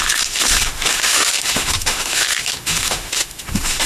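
Crumpled newspaper packing being grabbed and crinkled by hand as it is pulled out of a cardboard box, in irregular rustles.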